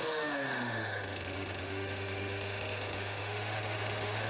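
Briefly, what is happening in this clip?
Portable fire pump's engine opened up to full throttle.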